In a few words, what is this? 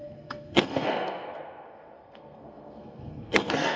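pistol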